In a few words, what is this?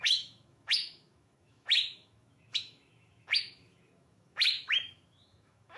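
bird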